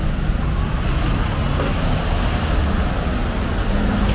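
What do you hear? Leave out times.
Street traffic ambience: cars passing on a nearby road over a steady low rumble.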